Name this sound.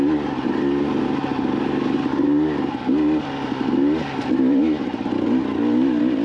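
dirt bike engine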